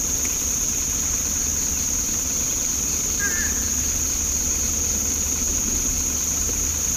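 Swamp insect chorus: a steady, high, even drone, with one short chirp about three seconds in.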